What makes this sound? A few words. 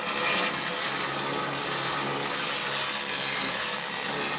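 scaling tool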